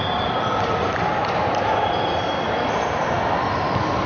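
Busy indoor gym hall: a steady hubbub of voices, a few short high squeaks and several sharp knocks of balls bouncing on the hardwood floor.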